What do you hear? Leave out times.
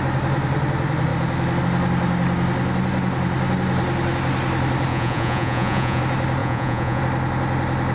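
Fire engine idling, a steady low hum that does not change.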